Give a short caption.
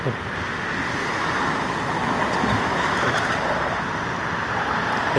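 Wind gusting on a phone's microphone over a steady outdoor rushing noise, with irregular low rumbles from the gusts.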